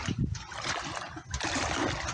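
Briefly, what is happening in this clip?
Shallow seawater splashing and sloshing in irregular strokes as someone wades through it.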